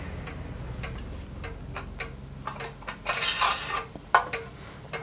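Light metal clicks and clinks as the small parts of a model steam engine are handled, a few scattered at first and then a cluster with some rustling about three to four seconds in.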